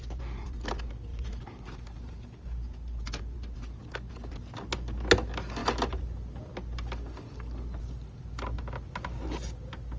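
Scattered small plastic clicks and rustling as gloved hands push a thin plastic waste-ink tube into place inside an open inkjet printer, with a sharper knock or two a little past the middle. A low steady hum runs underneath.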